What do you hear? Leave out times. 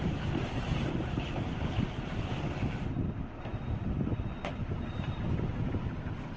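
Motorized ice-shaving machine running and grinding down a block of ice.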